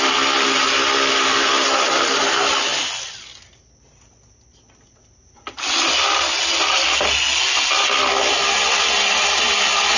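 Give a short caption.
A power driver running out the 10 mm bolts of a mower engine's blower housing.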